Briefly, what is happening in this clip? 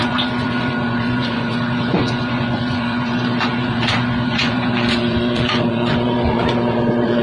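A steady hum made of several steady tones.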